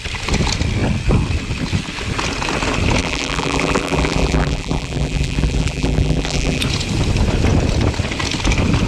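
Wind buffeting a GoPro action camera on a moving mountain bike, with steady rumble and scattered rattles and clicks from the bike running over rough trail.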